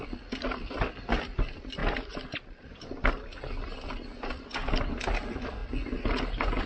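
Mountain bike riding down a rocky, rooty trail: irregular knocks and rattles from the bike as the tyres strike rocks and roots, over a low rumble.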